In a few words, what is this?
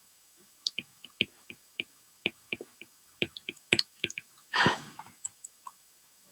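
stylus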